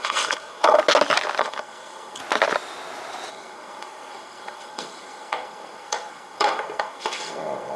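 Handling clicks and knocks of a motorcycle side cover being fitted onto the frame, with a quick cluster about half a second in, then scattered single clicks.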